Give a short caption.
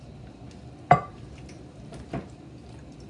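A gloved hand turning raw marinated chicken drumsticks in a glass baking dish: faint handling sounds.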